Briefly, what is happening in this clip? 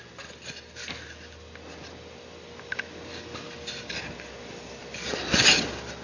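Handling noises of a doweling jig and pine boards being worked by hand: scattered clicks and knocks.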